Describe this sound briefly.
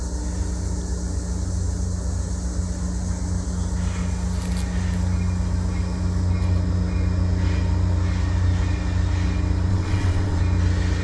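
Low, steady rumble of an approaching locomotive's engine, growing gradually louder.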